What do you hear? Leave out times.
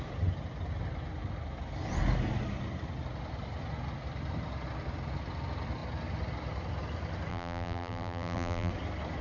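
Scania T124 truck's inline-six diesel engine idling.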